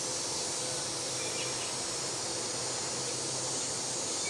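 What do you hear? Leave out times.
Steady high-pitched drone of insects outdoors, with a faint low hum underneath and a few faint short chirps.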